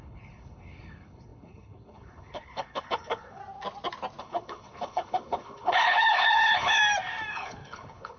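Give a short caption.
Gamecocks (roosters) crowing several times.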